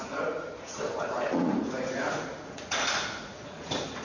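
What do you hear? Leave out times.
Rubber bumper plates being slid onto the steel sleeves of a barbell, with a handful of sharp clanks of plate against bar.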